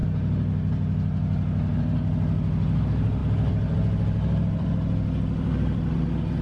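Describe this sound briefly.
1968 Chevrolet C20 pickup's engine idling steadily.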